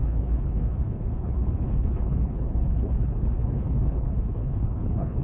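Steady low road and engine rumble heard inside the cabin of a car cruising at highway speed.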